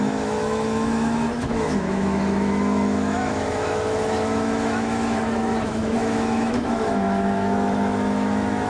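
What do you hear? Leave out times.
Opel Ascona rally car's engine heard from inside the cabin, accelerating hard through the gears.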